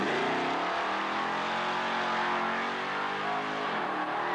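Drag-race launch: a 1972 Chevy Camaro with an automatic transmission and a 1986 Ford F-150 pickup leave the starting line at full throttle, the engine note climbing sharply at the start and then rising steadily. A little before the end the pitch drops and climbs again as the automatic shifts up a gear.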